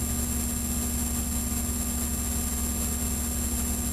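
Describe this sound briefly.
Steady hiss with a low electrical hum and a thin high whine, unchanging throughout: the background noise of a silent film's transfer, with no sound from the scene itself.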